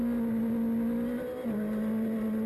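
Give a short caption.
Rally car's engine heard from inside the cockpit, driven hard with the revs rising and falling through gear changes and lifts.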